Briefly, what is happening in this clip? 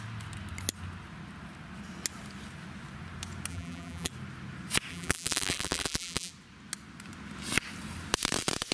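Small category 1 crackling balls popping on wet asphalt: scattered single sharp cracks.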